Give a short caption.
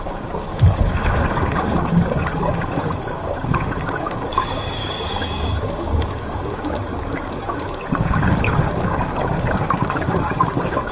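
Underwater sound of a scuba diver breathing through a regulator.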